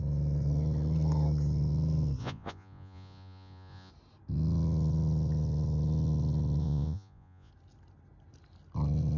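Black Shiba Inu growling low and steady in three long growls about two seconds apart, lips drawn back. It is a display of affection rather than anger: a dog that is not angry at all.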